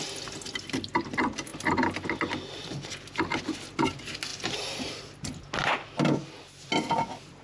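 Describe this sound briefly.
Seawater sloshing and dripping as a boat engine's raw-water strainer is opened and checked for debris, with scattered knocks and clunks from handling its parts.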